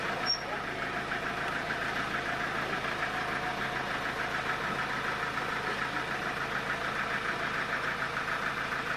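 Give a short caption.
Sawmill machinery running steadily at a constant pitch, free-running rather than cutting while a teak log is set on the carriage.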